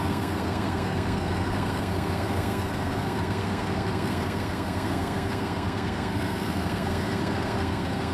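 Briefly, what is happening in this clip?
Diesel-electric locomotive engine working hard at full power under a heavy load, heard from inside the cab: a loud, steady drone with little change while the train crawls along.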